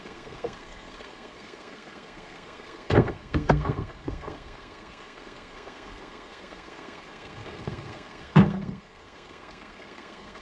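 Small stream running steadily, with a cluster of knocks and clunks about three seconds in and one loud thump about eight and a half seconds in as the wooden waterwheel on its axle rod is shifted against its timber support frame.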